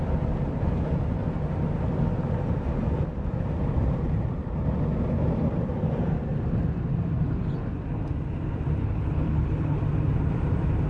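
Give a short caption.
Steady road noise of a car moving at freeway speed, heard from inside the cabin: a constant low drone of tyres and engine with no sudden events.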